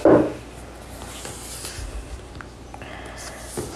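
A sharp thump about a quarter second in, then faint rustling and scraping of the cardboard iPad Pro box as its lid is worked off by hand.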